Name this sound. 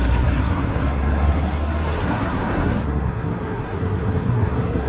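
car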